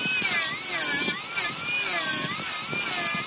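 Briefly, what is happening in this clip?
Electric angle grinder whining as its disc grinds and sands wood turning on a lathe, its pitch wavering up and down as the load changes, over a rough grinding hiss.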